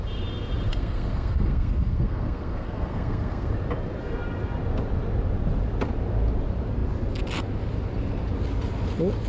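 Steady low rumble of idling vehicle engines and curbside traffic, with a few sharp clicks scattered through it.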